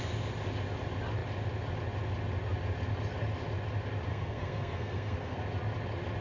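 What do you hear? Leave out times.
Cummins ISL9 diesel engine of a 2011 NABI 40-SFW transit bus, heard from on board, running steadily with a low drone.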